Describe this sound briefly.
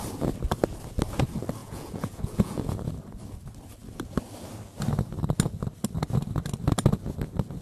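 Black foam rubbed and scratched against a microphone's mesh grille, close to the mic: a steady run of scraping and crackling over a low handling rumble.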